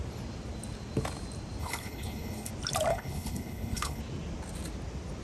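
A few soft drips and small plops of water, about one a second, as a clay bowl of dark grit is dipped into a water-filled clay trough.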